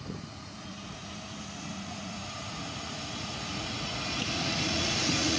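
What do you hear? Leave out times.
Electric locomotive and its train of passenger coaches passing close: the sound builds as the locomotive draws near.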